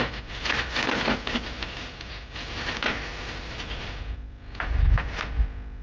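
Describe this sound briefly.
Plastic Bruder toy dump truck being pushed through wet dirt.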